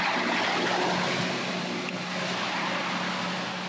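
Grain auger running on its electric motor as it loads corn, a steady hum under the hiss of grain pouring, growing fainter over the first two seconds.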